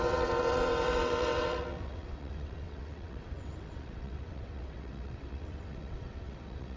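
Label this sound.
freight train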